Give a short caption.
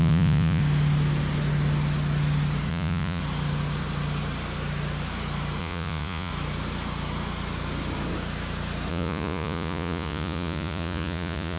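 Gas pressure washer with a Honda GX200 single-cylinder engine running steadily, with the water jet hissing against a tractor tyre and wheel rim.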